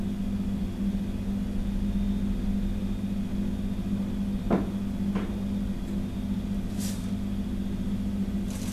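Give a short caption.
Foley kitchen sounds over a steady low hum.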